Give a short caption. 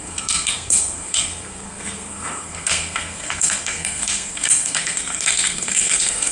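Mustard seeds popping in hot oil in a clay pot.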